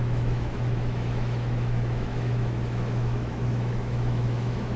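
A boat's engine running with a steady low drone, under a rush of wind and water noise.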